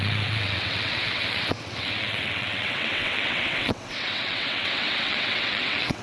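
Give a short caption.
Steady rush of a shallow river running over rocks and small rapids.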